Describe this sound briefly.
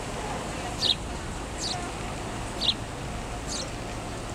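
House sparrows chirping.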